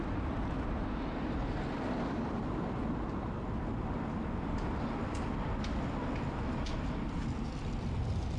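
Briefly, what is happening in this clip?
City-centre road traffic heard from a moving bicycle.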